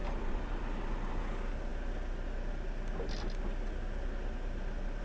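Timber truck's diesel engine idling steadily, a constant low hum under an even rumble.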